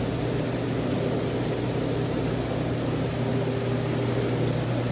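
Steady machinery noise: a low hum under an even hiss, unchanging throughout.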